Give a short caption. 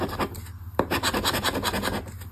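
Coating of a Christmas Delight instant scratch lottery ticket being scraped off with a hand-held scratcher: rapid scraping strokes in short runs with brief pauses, and two sharper clicks in between.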